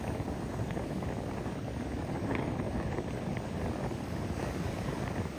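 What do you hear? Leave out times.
Wind buffeting the microphone over surf breaking and washing up the beach: a loud, steady rushing noise.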